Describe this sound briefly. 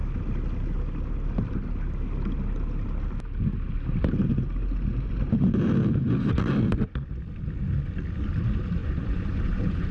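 Water churning and bubbling in a trout stocking truck's aerated tank, heard underwater as a muffled low rumble.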